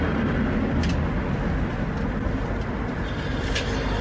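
Steady low background rumble, with two faint light clicks about a second in and near the four-second mark, as of small parts or a tool being handled.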